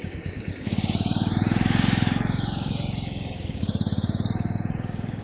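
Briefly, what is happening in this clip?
A motorcycle engine runs as the bike rides past over grass.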